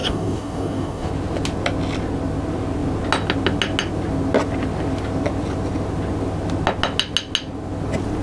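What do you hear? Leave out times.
Metal kitchen utensils clinking and tapping against dishes.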